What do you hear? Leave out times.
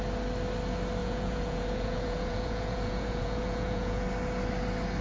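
Diesel engine of a MAN truck carrying a Schwing Stetter concrete pump running steadily to power the hydraulics as the pump's boom is raised and unfolded: a steady engine hum whose pitch shifts slightly now and then.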